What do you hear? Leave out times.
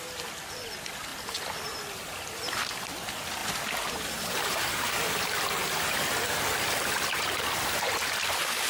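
Brown bear wading through a shallow, stony river.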